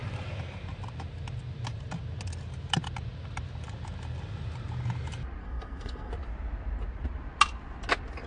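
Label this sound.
plastic panel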